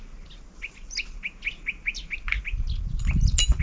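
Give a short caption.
A small songbird calling.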